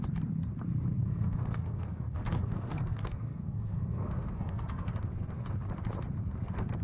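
Dirt bike engine running steadily while riding a rough trail, with frequent short clicks and rattles over the top.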